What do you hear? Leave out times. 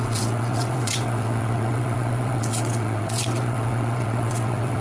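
Kitchen scissors snipping a green onion stalk into pieces.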